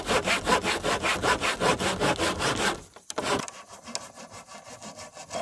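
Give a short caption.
Hand saw cutting through wood in quick, even back-and-forth strokes.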